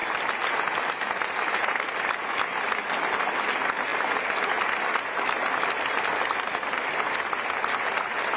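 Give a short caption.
A wide, shallow river rushing over a stony bed: a steady, dense splashing hiss made of many small crackles.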